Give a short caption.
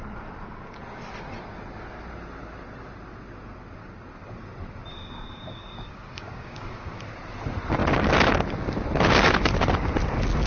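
Low, steady road and engine rumble inside a moving car.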